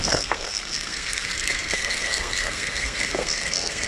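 Spinning reel being cranked, a steady thin whirr starting about a second in and stopping near the end, over the hiss of flowing water, with a few clicks of handling early on.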